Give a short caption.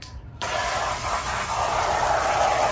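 Water running steadily, rinsing grime off interior trim pieces.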